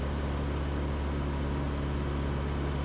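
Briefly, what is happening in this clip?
Socata TB9 Tampico's four-cylinder Lycoming O-320 engine and propeller droning steadily in cruise power, heard from inside the cockpit.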